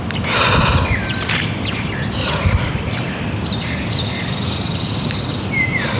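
Birds calling outdoors: several short whistled and chirping notes with quick pitch slides, and one longer held whistle about four seconds in, over steady background noise. A brief rush of noise comes about half a second in.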